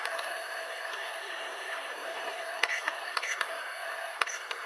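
Chillz Pro portable fan running with a steady hum. From a little under three seconds in come several short clicks, some in close pairs, as its base buttons are pressed to try the mist setting.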